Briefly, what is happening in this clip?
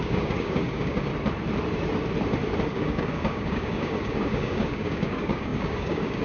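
Passenger coaches of an express train passing at speed: a steady rumble with the clatter of wheels over the rails.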